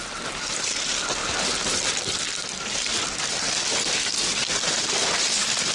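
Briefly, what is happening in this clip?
Tyres of a 1/10-scale Traxxas TRX-4 RC crawler crunching and clattering over loose river stones and gravel, a continuous crackle full of small pebble clicks. A faint whine from its electric motor and gearbox comes and goes under it.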